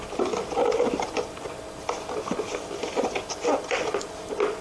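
Plastic housing of an OOKAS ceiling exhaust fan handled and turned over in the hands: irregular light clicks, taps and rubbing of hard plastic.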